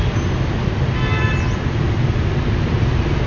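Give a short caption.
City traffic heard from the open top deck of a moving double-decker bus.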